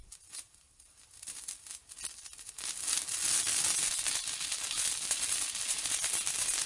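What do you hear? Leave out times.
A handheld sparkler fizzing and crackling.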